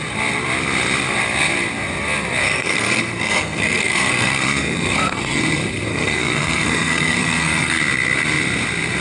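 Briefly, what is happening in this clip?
Racing quad (ATV) engines revving up and down as the quads churn through a mud pit, with the voices of a watching crowd around them.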